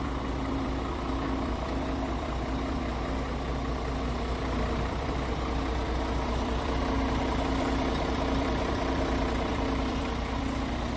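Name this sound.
truck engine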